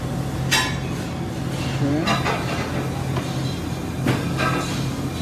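Kitchen clatter: sharp clinks and knocks of kitchenware about half a second in, midway and again later, over a steady low hum.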